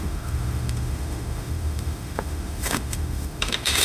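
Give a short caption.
Fingers pressing and squeezing thick cream cheese slime, making irregular sharp clicks and pops, bunched together in places.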